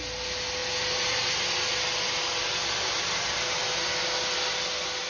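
Steady rushing hiss over a faint constant hum, fading out near the end.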